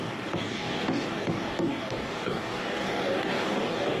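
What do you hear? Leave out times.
Rubber mallet tapping a rubber edge trim down onto the rim of a painted steel excavator panel.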